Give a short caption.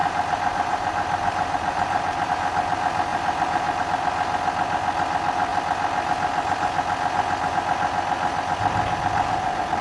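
Tractor engine running steadily at idle with a strong steady whine, as its tipping grain hopper is lowered after unloading.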